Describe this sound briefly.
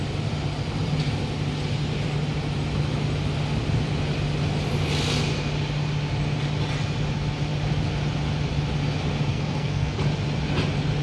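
Steady factory-hall machinery noise.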